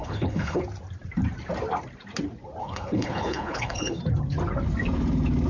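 Water lapping and sloshing against a small boat's hull, with a few light knocks. About four seconds in there is a brief high beep, then a steady low boat motor hum with a fast even pulse comes in.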